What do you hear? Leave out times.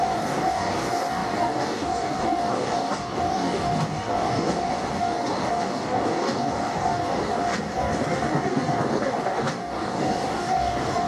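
EF210 electric locomotive passing at the head of a long container freight train, the wagons' wheels clattering over the rail joints, with a steady, slightly pulsing high tone throughout.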